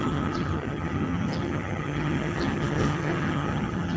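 Motorcycle engine running steadily under way, heard from the bike, with the noise of street traffic around it.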